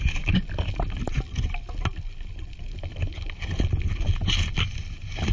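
Underwater sound at the camera: a low rumble of moving water with many scattered clicks and crackles, a few louder clicks near the end.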